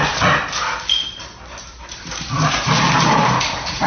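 Two dogs play-fighting, making bursts of dog noise with a brief lull in the middle.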